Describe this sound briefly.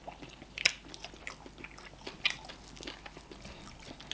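Close-miked wet eating sounds of eba and okra soup eaten by hand: chewing and lip smacks.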